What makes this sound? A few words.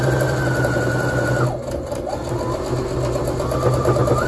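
sewing machine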